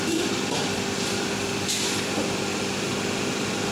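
Glass lid settling onto a stainless steel cooking pot with a few light clicks in the first two seconds, over a steady mechanical hum.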